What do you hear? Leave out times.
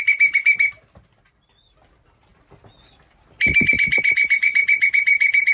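A trilled whistle blown in three long blasts, each a steady high note with a fast rattle in it, used to call young racing pigeons in off the roof to be fed. Rustling and knocking come before the first blast.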